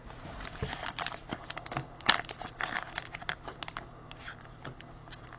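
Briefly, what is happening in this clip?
Foil trading-card pack wrapper crinkling and tearing as it is handled and opened, an irregular run of sharp crackles and rustles.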